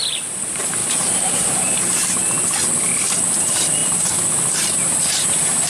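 Swamp insects droning steadily at a high pitch. From about one and a half seconds in there are short sharper chirps about twice a second and a few faint short whistles. There is a brief knock right at the start.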